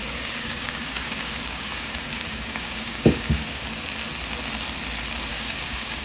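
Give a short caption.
Pineapple, peppers, onion and cooked rice sizzling in hot oil in a frying pan, stirred with a wooden spoon.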